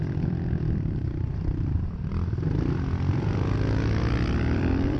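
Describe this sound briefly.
Small single-cylinder four-stroke pit-bike engine under hard riding, revving up and dropping back again and again as the rider works the throttle through the track, heard close up from the rider's helmet camera with a low rumbling underneath.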